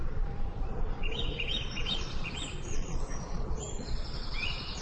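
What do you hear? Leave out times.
Wild birds chirping and calling.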